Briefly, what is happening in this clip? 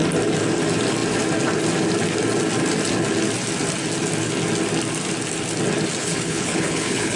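Spring-roll-wrapped fermented cassava rolls deep-frying in hot oil in a frying pan.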